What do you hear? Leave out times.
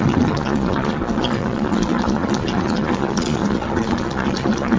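Chicken hotpot broth bubbling at a steady boil in its pot, with many small pops of bursting bubbles.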